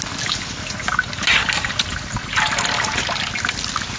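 Water trickling and dripping off a mass of freshly boiled thin noodles as they are lifted from the wok and laid on a woven bamboo tray to drain, with a few light clicks.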